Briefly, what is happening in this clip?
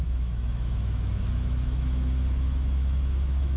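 Honda Accord Euro race car's K24 four-cylinder heard from inside the cabin, its note falling as the car slows off the track.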